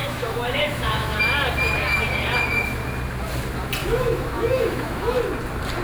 Nanxing St., Yilan City - Traditional Market
Market selling fruits and vegetables, Binaural recordings, Zoom H4n+ Soundman OKM II
Yilan County, Taiwan